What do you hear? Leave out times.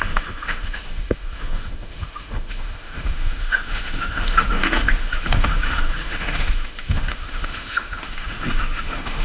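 Mountain bike rattling down a rocky, rooty dirt trail: tyres crunching over roots and rock, with many quick knocks and clatters from the bike on every bump over a steady low rumble.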